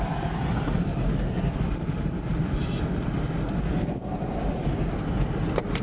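Road and engine noise inside a moving car: a steady low rumble, with a few short sharp clicks near the end.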